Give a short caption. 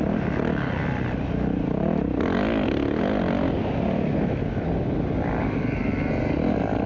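Motocross bike engine revving hard while racing, its pitch rising and falling over and over as the throttle opens and closes, heard close up from a camera on the bike.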